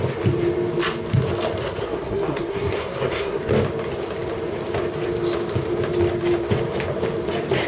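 Hands pressing and stretching soft yeast dough on an oiled silicone mat: faint, soft pats and squishes, with one louder thump near the middle, over a steady background hum.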